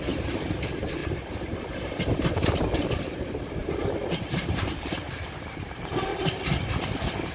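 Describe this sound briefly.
Freight train's container wagons rolling past close by: a steady rumble with wheels clattering in repeated groups of clicks.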